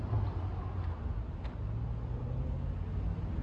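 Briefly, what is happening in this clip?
Road traffic with a motor vehicle engine running close by, a steady low hum over the noise of the street.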